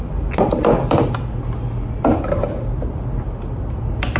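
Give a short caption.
Small hard clicks and knocks of a glass essential-oil bottle and an aroma diffuser's parts being handled on a hard counter.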